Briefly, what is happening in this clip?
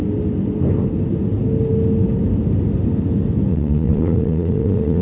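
Airbus A320 cabin noise heard from a seat over the wing on the descent: a steady rush of airflow and engine drone.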